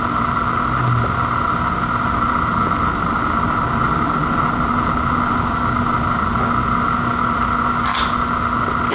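Steady background hum, with a few sharp clicks near the end from popcorn being handled in a clear plastic bowl.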